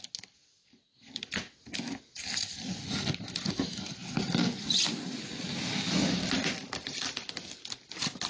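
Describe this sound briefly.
Steak knife sawing through packing tape and cardboard along a shipping box's seam: a long run of irregular scratchy rasps and tearing.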